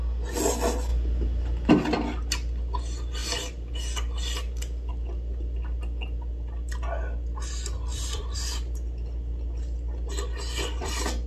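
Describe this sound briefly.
Chopsticks clicking and tapping against takeout bowls during a meal of jjolmyeon and tteokbokki, in scattered short taps, with some chewing, over a steady low hum.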